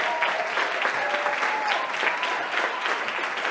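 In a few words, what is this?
audience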